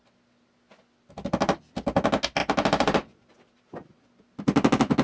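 A hand-held power tool rattling with rapid, evenly spaced hammering impacts, in three bursts: a short one about a second in, a longer one around two to three seconds, and a third starting about four and a half seconds in.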